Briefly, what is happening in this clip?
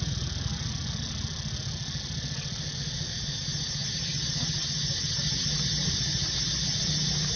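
Steady outdoor background.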